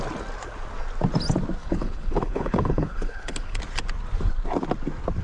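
A flock of Canada geese honking repeatedly in short calls, over a steady wash of river water and wind around a kayak.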